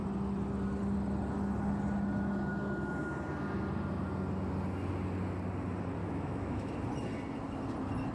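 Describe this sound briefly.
Vehicle noise: a motor vehicle or train running.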